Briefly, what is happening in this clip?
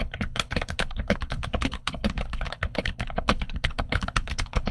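Machenike KT68 Pro mechanical keyboard with Gateron North Pole switches and translucent ABS OEM-profile keycaps being typed on continuously: a fast, dense stream of key clacks.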